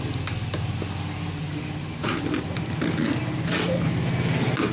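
Scissors cutting along the packing tape of a cardboard box, with scraping and rustling of tape and cardboard and a handful of sharp clicks, the loudest near the end.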